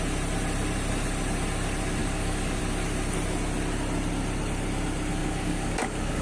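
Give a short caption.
Diesel engine of a JCB Midi CX compact backhoe loader idling steadily.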